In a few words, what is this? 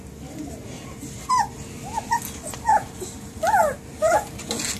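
puppy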